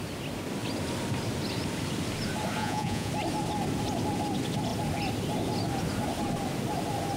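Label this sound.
animal call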